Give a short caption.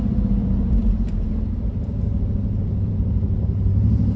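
Triumph Stag's 3.0-litre V8 engine running as the car drives at low speed, heard from inside the car as a steady low rumble.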